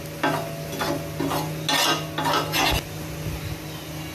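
A metal utensil scraping and clattering against a flat griddle (tawa), about six short strokes in quick succession, as ghee is spread on it. A low steady hum runs underneath.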